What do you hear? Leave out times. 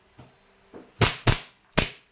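KWC 1911 Tactical CO2-powered blowback BB pistol firing 4.5 mm steel BBs.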